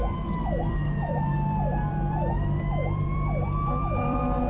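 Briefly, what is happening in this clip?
Fire engine sirens running together while under way.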